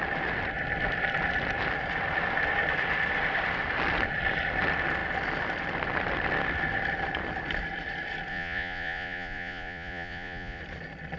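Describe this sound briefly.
Drift trike coasting fast downhill on asphalt: a steady rush of wind and rolling road noise.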